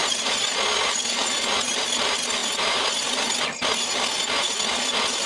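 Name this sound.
router, table saw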